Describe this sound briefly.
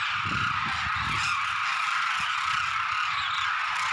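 A large flock of demoiselle cranes calling in flight: a loud, continuous chorus of many overlapping calls.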